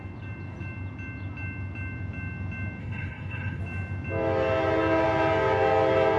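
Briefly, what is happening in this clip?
Approaching GE C40-9W diesel locomotive sounding its multi-note air horn in four blasts, the third the shortest, the warning pattern for a grade crossing.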